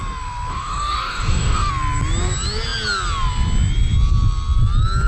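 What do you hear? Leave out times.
Radio-controlled model aircraft's motor and propeller whining overhead, the pitch rising and falling as it passes close and changes throttle. A low rumble of wind on the microphone runs underneath.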